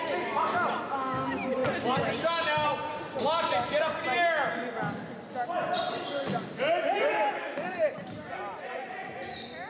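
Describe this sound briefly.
Indoor basketball game: voices and chatter from people in the gym, with a basketball bouncing on the court, echoing in the large hall.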